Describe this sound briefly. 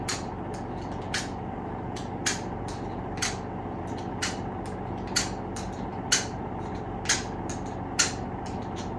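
Hand file drawn across the steel blade of bypass pruners to sharpen the cutting edge.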